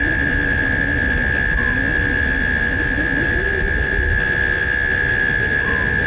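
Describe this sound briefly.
Night insect chorus.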